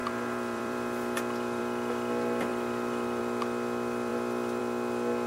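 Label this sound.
radio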